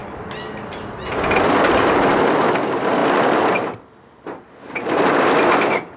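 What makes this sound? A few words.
anchor chain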